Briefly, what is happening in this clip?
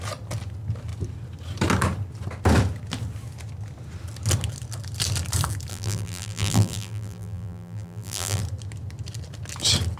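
Wrapping and foil packs of Donruss Optic basketball cards being torn open.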